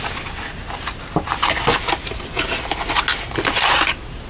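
Cardboard packaging being handled: a cardboard sleeve opened and paper cards slid out of it, giving scattered light taps and short rustling scrapes, with a longer sliding scrape about four seconds in.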